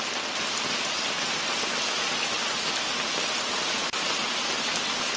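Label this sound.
rainwater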